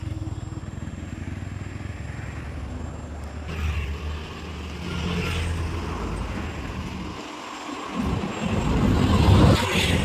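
Motor vehicle traffic: a low engine rumble runs steadily and swells to its loudest about nine and a half seconds in, as a vehicle passes close by.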